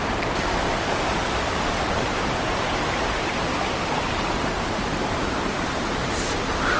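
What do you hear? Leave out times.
River water flowing: a steady, even rush.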